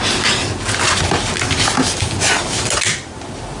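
Cardstock flaps of a paper mini-album page rustling and sliding against each other as they are folded and handled, binding a little, with a sharp click about three seconds in as a flap comes shut.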